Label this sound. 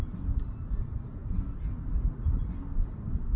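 insects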